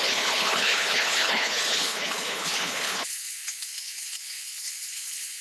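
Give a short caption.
A loud, steady hiss.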